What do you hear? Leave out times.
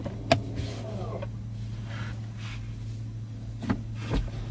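Clicks and clunks from a Nissan X-Trail's centre console controls worked by hand.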